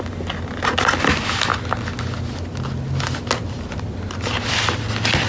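Glossy printed paper crinkling and rustling quietly in short, scattered crackles as a wrapper is folded and pressed around a candy bar, with a few more crackles near the end.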